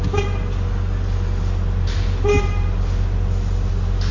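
Car engine idling, heard from inside the cabin, with two short horn-like toots about two seconds apart.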